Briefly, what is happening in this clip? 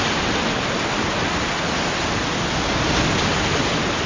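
Rushing whitewater of the Gunnison River running through a rapid, with wind on the microphone.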